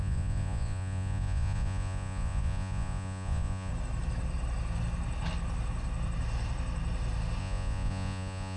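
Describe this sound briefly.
Steady low rumble, with a faint, steady high-pitched whine above it.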